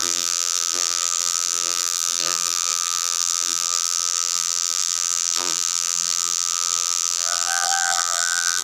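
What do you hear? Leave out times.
Whole spices frying in oil in an aluminium pressure cooker, with a few knocks of a spoon against the pot.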